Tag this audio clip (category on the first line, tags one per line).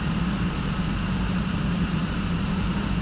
Soundscapes > Nature
soundscape
nature
raspberry-pi
alice-holt-forest
natural-soundscape
field-recording
phenological-recording
meadow